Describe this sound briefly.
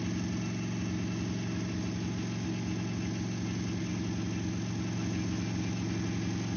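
320 cubic-inch Buick straight-eight engine of a land-speed lakester idling steadily.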